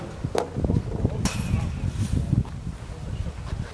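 A pitched baseball struck by a metal youth bat: one sharp crack with a short ring, near the end, over a low rumble.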